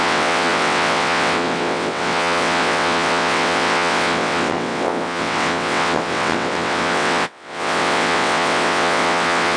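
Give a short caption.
Large waterfall, a steady heavy rush of falling water.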